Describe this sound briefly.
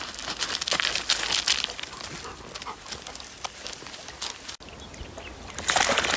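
Loose lakeshore pebbles crunching and shifting underfoot as a dog walks along the water's edge, with shallow water sloshing.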